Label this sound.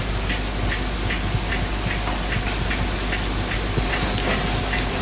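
clock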